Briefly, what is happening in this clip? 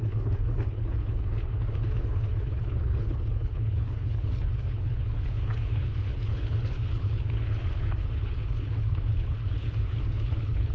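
Steady wind rumble buffeting the microphone of a moving bicycle, with scattered small clicks.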